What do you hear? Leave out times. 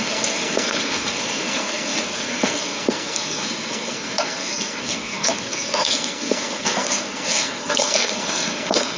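Thick doi pitha batter of flour and yogurt being mixed in a bowl.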